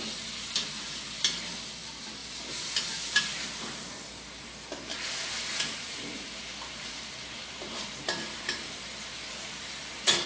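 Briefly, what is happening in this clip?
Chicken pieces sizzling in a metal wok while a metal spatula stirs them, scraping and clanking against the pan.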